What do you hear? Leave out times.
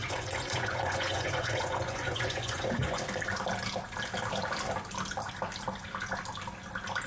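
Water running steadily from the Delphi H2 water ionizer's outlet and splashing into a container.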